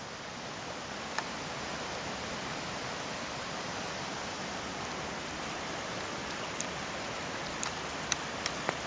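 Steady rush of a flood-swollen creek running over rocks and a small ledge, with a few sharp clicks, one about one and a half seconds in and several near the end.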